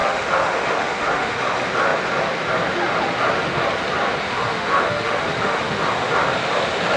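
Electric O-gauge model trains running on three-rail tinplate track: a steady running noise of motors and wheels on the rails.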